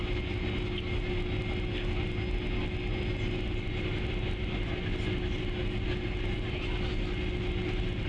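Boeing 767-300ER jet engines heard from inside the cabin as the airliner taxis: a steady, unbroken drone with a constant whine running through it.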